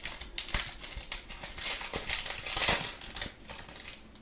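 Wrapper of a Panini Mosaic NFL trading-card pack being torn open and crinkled by hand. The crackling dies down near the end.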